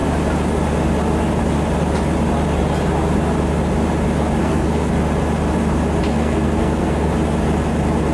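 Steady drone of diesel engines idling on two passenger trains standing side by side, with a couple of faint clicks.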